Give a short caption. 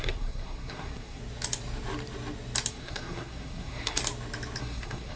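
Computer keyboard being typed on in short, irregular bursts of keystrokes.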